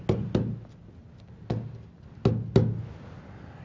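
Stylus tapping and knocking on the glass of an interactive touchscreen display during handwriting: about five sharp, separate clicks spread over a few seconds.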